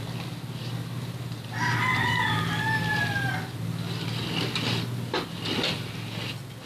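A rooster crows once, a drawn-out call of nearly two seconds that falls slightly in pitch at the end. Later come two sharp knocks of a spatula against a mixing bowl as batter is stirred.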